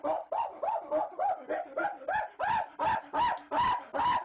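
A rapid run of high-pitched yelps, about four or five a second, each rising and falling in pitch.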